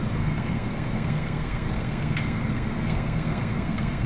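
A person chewing a mouthful of biscuit, with a few faint soft clicks of the mouth over a steady low room hum.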